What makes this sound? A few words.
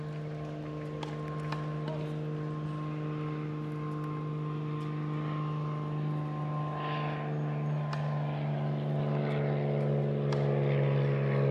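airplane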